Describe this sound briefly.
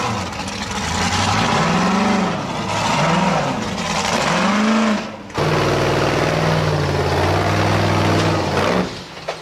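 Unlimited-class rock racing car's engine revving up and down in repeated bursts as it climbs over boulders.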